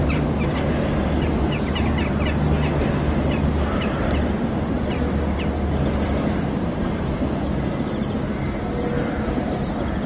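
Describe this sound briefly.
Passenger train hauled by a ChS7 electric locomotive moving through the station.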